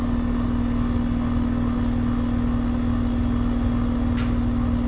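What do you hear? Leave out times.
Outdoor unit of a Rheem heat pump running in heating mode, close up with its panel open: a steady compressor hum over the fan's rush, on a system likely overcharged.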